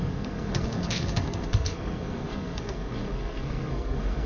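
Computer keyboard keystrokes: a quick run of key presses typing a short password about a second in, followed by a few lone clicks a second later.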